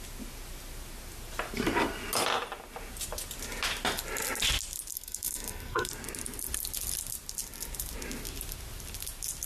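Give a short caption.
Stiff outer insulation of a multi-wire cable being cut and scored open by hand, with scraping, crackling and sharp handling clicks at irregular intervals.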